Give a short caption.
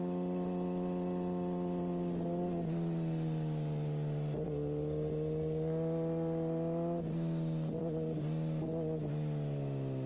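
Suzuki GSX-R1000R inline-four sport-bike engine under way, its pitch rising and falling through the gears with several quick swoops of revs.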